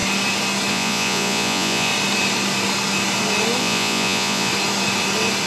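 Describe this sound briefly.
Electric stand mixer running steadily, its wire whisk beating a foamy egg and sugar mixture in a stainless steel bowl.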